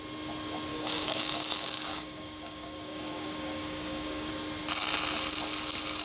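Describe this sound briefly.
Stick arc welding.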